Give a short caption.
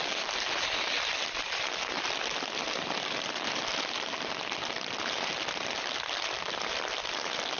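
Steady heavy rain from an approaching typhoon, an even hiss picked up by a smartphone's built-in microphone.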